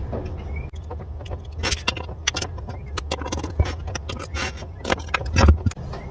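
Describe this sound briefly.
Wooden blocks and small metal hardware being handled on an aluminium extrusion rail.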